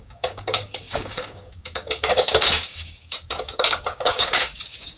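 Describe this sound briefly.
Hand tools and steel head bolts clicking and clinking in short repeated bursts with a ringing metal tone, as the head bolts are run down into a Toyota 2AZ cylinder head before torquing.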